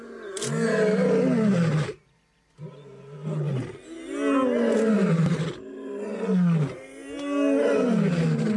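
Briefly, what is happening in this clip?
Several male lions roaring together in chorus.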